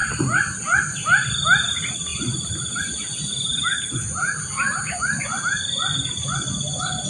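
Wild animal calls: short arching notes repeated about three times a second, over a steady high-pitched shrill that comes and goes.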